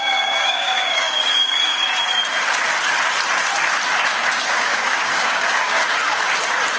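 Crowd applauding steadily. Over the first two seconds a single high, held note rises and then holds above the clapping.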